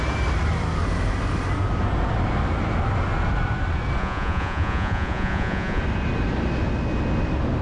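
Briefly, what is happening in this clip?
Street traffic with a steady low rumble. A city bus alongside gives a whine that holds steady.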